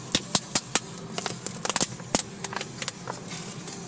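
Irregular sharp clicks and taps, several in quick succession in the first second and more scattered after, over the low steady hum of a car engine running in the cabin.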